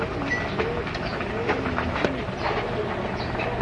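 A bird calling faintly and repeatedly in short low notes that bend in pitch, over a low steady hum.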